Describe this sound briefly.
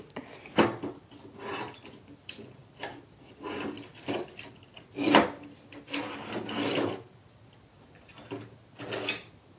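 African grey parrot batting and shoving a toy whale around the bottom of a wooden drawer.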